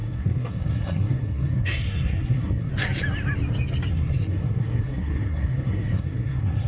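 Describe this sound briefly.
Steady low rumble and hum of a moving Eurostar train, heard from inside the passenger carriage.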